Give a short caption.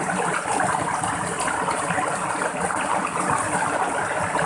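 Shallow mountain stream running over boulders, a small cascade splashing and trickling steadily into a rocky pool, with a few brief louder splashes.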